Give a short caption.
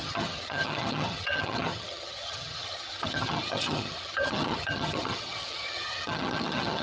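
Wooden spoon stirring chopped leafy greens in a clay cooking pot, with irregular scrapes and knocks against the pot over a sizzle from the hot pan.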